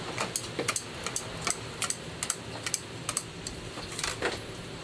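Kitchen utensils at a noodle stall clicking and tapping against plates and a steel counter: an irregular run of quick, sharp clicks, with a cluster of louder knocks about four seconds in. A steady kitchen hum sits underneath.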